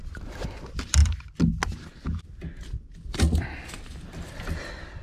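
Handling noise in a plastic fishing kayak: a few sharp knocks and clatters as a freshly caught largemouth bass is taken out of the landing net.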